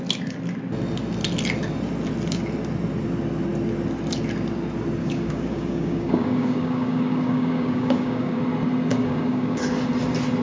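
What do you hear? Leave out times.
Kitchen prep sounds over a steady hum.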